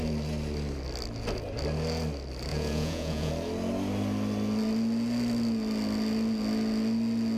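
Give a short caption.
Turbocharged five-cylinder engine of an Audi Sport Quattro S1 rally car, heard from inside the cabin, revving up and down repeatedly through gear changes.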